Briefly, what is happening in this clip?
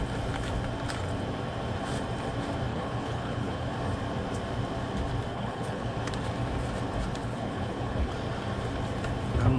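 Steady mechanical whir with a low hum that runs unchanged throughout: a running fan.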